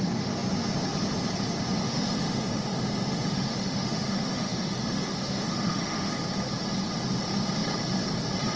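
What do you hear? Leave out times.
Small single-engine propeller plane's engine and propeller droning steadily, heard from inside the cockpit with air rushing past, on final approach.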